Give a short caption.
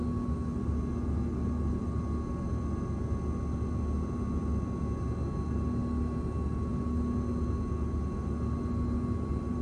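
Cabin noise of a CRJ-200 regional jet on approach, heard from a seat beside its rear-mounted CF34 turbofan engine.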